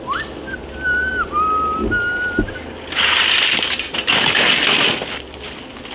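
A person whistling a few wandering notes for about two and a half seconds. Then comes a louder rough scraping and crunching noise in several bursts lasting about two seconds.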